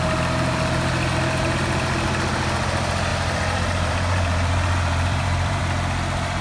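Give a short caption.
Universal U445 tractor's diesel engine running steadily while it pushes a front-mounted grain blade through piled rice.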